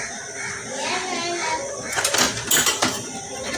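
Metal kitchenware being handled: several sharp clinks and clatters in the second half. Faint voices in the background before that.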